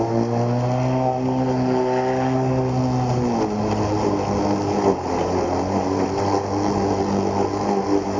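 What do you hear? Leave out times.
Neuton CE6 36-volt electric lawn mower running while being pushed through grass: a steady motor-and-blade hum with a clear pitch.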